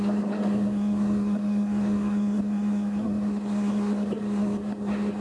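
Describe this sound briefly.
Loud, steady machine hum with a constant low drone.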